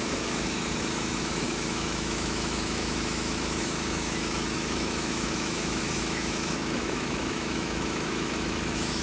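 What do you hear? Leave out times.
Air-powered grinder running against a rusty steel forklift wheel rim, cleaning the rust and dirt out of the lock-ring groove: a steady whine with a harsh scraping hiss.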